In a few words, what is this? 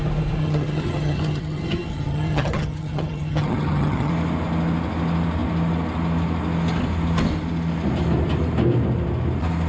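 feed mixer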